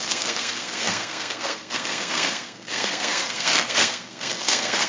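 Tissue paper rustling and crinkling as it is pulled open by hand to unwrap a gift, in a run of uneven rustles.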